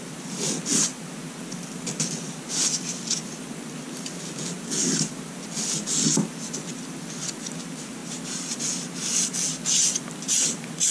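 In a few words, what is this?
nail file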